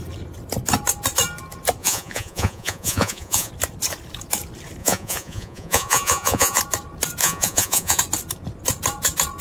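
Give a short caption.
A metal spoon clinking and scraping against a stainless steel mixing bowl while stirring ceviche: rapid runs of ringing clinks with short pauses between.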